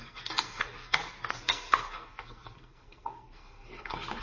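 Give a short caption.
Hard-plastic crankbaits and their plastic packaging being handled.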